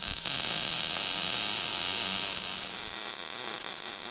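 Wire-feed (MIG-type) welding arc running steadily on a steel pipe: a continuous hissing crackle, easing slightly after about three seconds.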